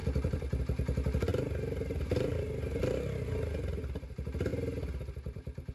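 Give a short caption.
Yamaha TTR-125 dirt bike's air-cooled four-stroke single-cylinder engine running with an even, rapid exhaust beat.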